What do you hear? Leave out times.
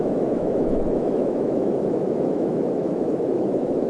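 Steady, low wind rushing.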